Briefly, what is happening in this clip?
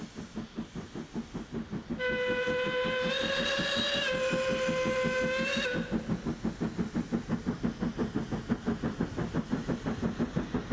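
Steam locomotives working a train uphill.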